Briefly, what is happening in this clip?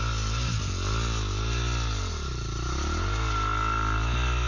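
KTM dirt bike engine idling steadily.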